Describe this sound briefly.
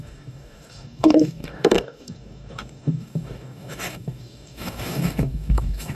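Small glass tea glasses being rinsed with water poured from a plastic jerrycan, with scattered clinks and knocks as the glasses are handled and set down on a tray.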